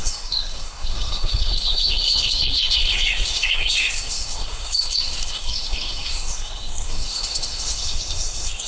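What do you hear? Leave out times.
Wild birds singing in repeated trilling phrases, several songs coming and going, over a low steady rumble.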